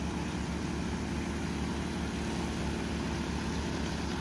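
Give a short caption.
Several walk-behind power trowels running together on a fresh concrete slab, their small engines droning steadily as the rotating blades float the surface.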